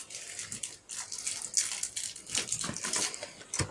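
Crinkling and rustling of a plastic candy wrapper as a Jolly Rancher hard candy is unwrapped, in an irregular run of faint crackles.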